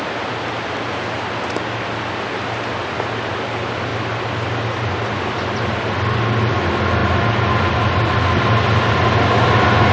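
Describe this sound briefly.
Diesel freight train led by four CN locomotives (GE ES44DC, C40-8 and C44-9WL and an EMD SD40u) approaching and passing.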